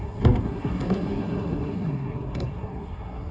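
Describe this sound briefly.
A click.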